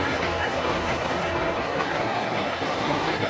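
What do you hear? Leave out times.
Freight train cars rolling past with steady wheel-on-rail noise.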